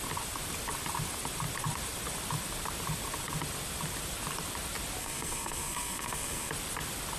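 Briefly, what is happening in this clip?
Tennis balls struck by a heavy Wilson Federer racket strung at 40 kg, heard at a distance on a clay court: scattered sharp pops of racket hits and ball bounces.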